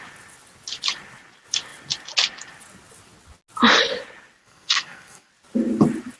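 Scattered sharp clicks of a speed cube being turned and handled close to the microphone, with a louder rustling clatter about three and a half seconds in and a shorter lower one near the end.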